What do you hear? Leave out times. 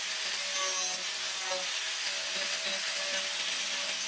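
Angle grinder running steadily, its abrasive disc grinding and sanding the edges of a wooden cut-out: a constant motor whine under the rasp of wood being worn away.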